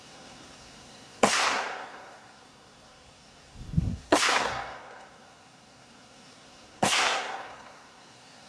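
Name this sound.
pistol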